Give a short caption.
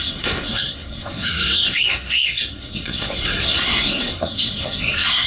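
A flock of backyard chickens clucking and calling over one another, many short curved calls overlapping throughout.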